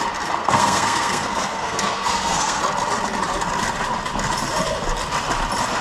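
Wire-mesh roll cage trolley rattling steadily as it is pushed over rough asphalt, its metal frame and small wheels clattering.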